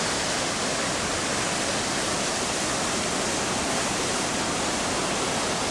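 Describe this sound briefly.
Skeena River floodwater rushing and churning white around a concrete bridge pier: a loud, steady rush of water.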